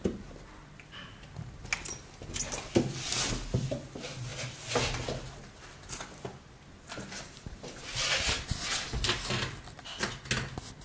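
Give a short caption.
A cat's paws patting and scrabbling at a wall and carpet as it leaps at a hand's shadow: irregular soft taps and scuffs, with louder bursts of rustling.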